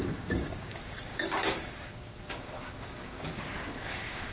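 A few faint clicks and light knocks as small-engine parts, the flywheel and recoil starter housing, are handled on a workbench, mostly in the first second and a half; then only faint room hiss.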